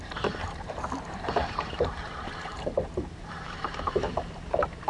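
Small irregular knocks and water lapping around a kayak, with handling sounds from the rod and reel, while a hooked fish is fought on a bent spinning rod.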